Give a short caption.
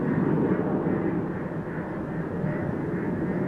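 Boeing 787-9 Dreamliner's jet engines at takeoff power, a loud steady jet roar with a faint whine that slowly falls in pitch.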